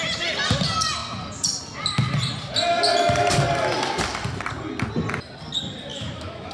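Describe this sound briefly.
Game sound from an indoor basketball court: a basketball bouncing on the hardwood floor among indistinct shouts and chatter from players and spectators, echoing in a large gym.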